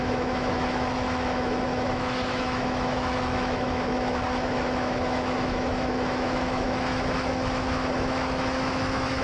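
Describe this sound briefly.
Electric motor and propeller of an 8S FPV flying wing, heard from its onboard camera: a steady whine with wind rushing over the microphone.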